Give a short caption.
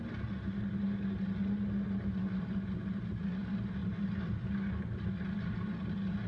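Dune buggy engine running under steady load at speed, a continuous drone that holds nearly one pitch, with a rough low rumble beneath it from driving over the dirt trail.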